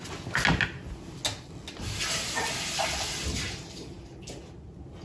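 A couple of sharp knocks about half a second in, then a kitchen tap runs for about two seconds while a kitchen knife is rinsed clean.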